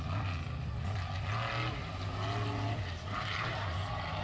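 Off-road truck's engine running hard, its pitch rising and falling with the throttle as it drives between jumps.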